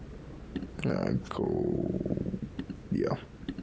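A few faint computer mouse clicks, scattered between short hesitant words, while a web page is being clicked through.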